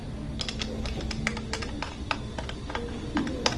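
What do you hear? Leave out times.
Screwdriver tightening the clamp screw of an angle grinder's wheel guard: small scattered metallic clicks and ticks.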